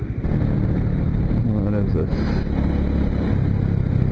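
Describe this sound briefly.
Motorcycle engine ticking over with a regular low pulse.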